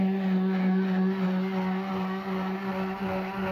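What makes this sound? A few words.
car engine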